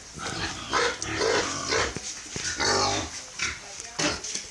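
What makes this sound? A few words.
pig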